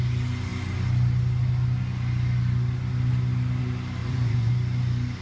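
Steady low motor hum that swells and eases every second or two, with a faint high steady tone above it.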